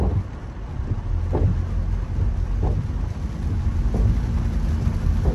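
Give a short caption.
Heavy rain and road noise heard from inside a car on a wet road.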